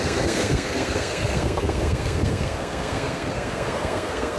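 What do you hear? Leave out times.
Sea waves washing in against a rock breakwater, with wind buffeting the microphone in low rumbles.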